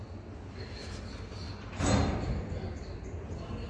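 A single sudden thump about two seconds in, fading over about a second, over a steady low hum.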